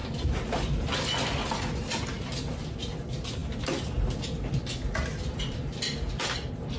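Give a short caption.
Metal tongs clicking and aluminum foil crinkling as pieces of turkey breast are lifted from a foil-lined roaster and set on a serving platter, a scatter of light taps and clacks.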